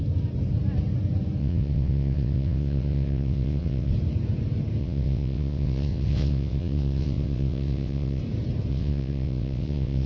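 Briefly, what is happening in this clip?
Car engine and road noise heard from inside the cabin while driving: a steady low rumble.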